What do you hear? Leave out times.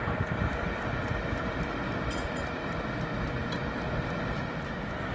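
Countertop oven or air fryer running: a steady fan hum with a constant whine, and scattered faint ticks and pops from sausages cooking on foil.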